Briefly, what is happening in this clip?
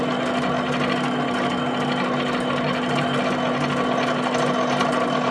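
HP 7585B pen plotter drawing rows of dots. Its pen and drive motors run with a steady hum under a fast, even mechanical chatter.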